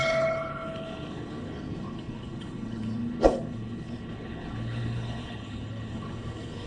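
Ringing metal clang from steel shock absorber parts and tools, dying away over about a second, then a single sharp knock about three and a half seconds in, over a low steady hum.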